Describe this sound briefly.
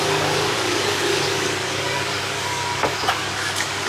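Steady drone of a nearby motor engine over street noise.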